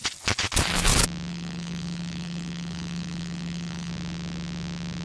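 Analogue-video glitch sound: bursts of crackling static for about the first second, then a steady electrical hum with a hiss over it, the sound of a VHS tape or old TV showing its blue screen.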